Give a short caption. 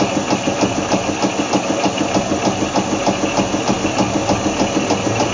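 Hotpoint HF8B593 washing machine on its final spin: the drum turns fast with a steady motor hum and a rapid, even pulse.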